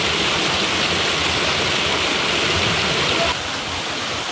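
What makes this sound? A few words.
waterfall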